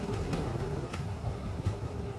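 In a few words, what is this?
auto-rickshaw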